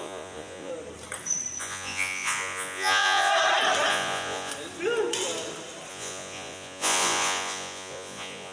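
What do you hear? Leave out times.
Badminton rally.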